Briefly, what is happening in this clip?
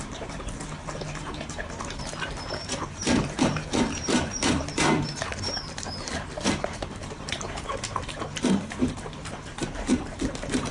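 A puppy eating jelly from a dish, with wet smacking, lapping and chewing in bursts broken by quiet pauses.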